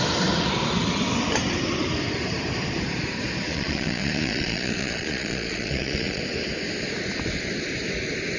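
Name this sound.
engine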